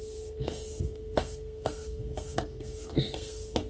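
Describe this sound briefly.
Flat paintbrush scrubbing gesso onto a stretched painting canvas.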